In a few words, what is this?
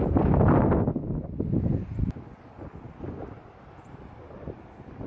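wind noise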